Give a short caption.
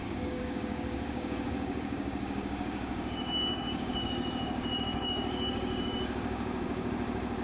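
JR 213 series electric train at the platform, its onboard equipment giving a steady low hum with a fast, even pulsing.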